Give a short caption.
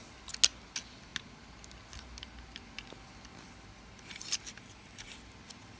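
Plastic parts of a 1:200 scale snap-together Boeing 787-8 model clicking and tapping as they are handled and pushed together by hand: scattered small clicks.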